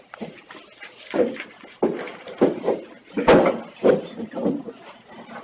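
Irregular rustles and knocks of papers and objects handled on a desk close to the microphone, with one sharp knock about three seconds in.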